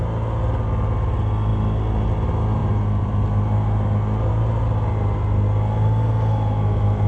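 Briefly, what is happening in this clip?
Snowmobile engine running steadily at speed.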